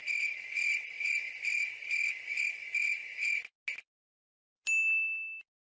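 Bicycle bell rung over and over in a continuous pulsing ring for almost four seconds, then a short ring, then one clear ding about four and a half seconds in.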